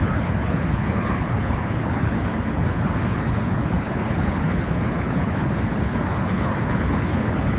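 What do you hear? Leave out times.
Steady outdoor rush of wind on the microphone mixed with the hum of city traffic far below, heard from high up a tower; no single event stands out.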